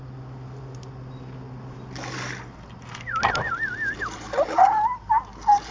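A mouth-made police siren imitation: a high whistled warble rising and falling rapidly for about a second, then lower wavering siren-like tones.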